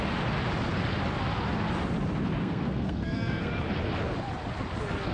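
Wind buffeting the camera microphone during a tandem skydive under an open parachute: a loud, steady, low rumble of rushing air.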